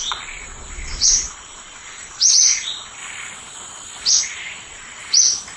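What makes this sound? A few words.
bird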